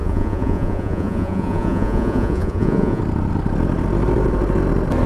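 Bajaj Pulsar NS200's single-cylinder engine running steadily while riding along a road, with wind rumbling on the microphone.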